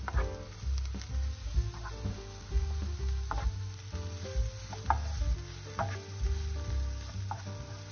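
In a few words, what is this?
frying pan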